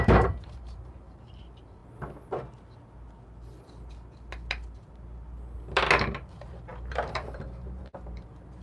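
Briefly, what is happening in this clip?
Scattered taps, knocks and light clinks of coffee gear being handled: a coffee sifter being tapped and set down, and a wooden-handled brush sweeping grounds.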